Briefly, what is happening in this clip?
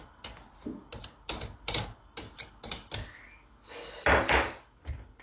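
Metal spoon scraping and tapping butter off a porcelain plate into a glass mixing bowl: a run of short clicks and scrapes.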